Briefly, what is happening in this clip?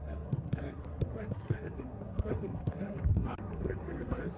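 Footballs being kicked on a grass training pitch: sharp thuds at irregular intervals, over indistinct players' voices calling out.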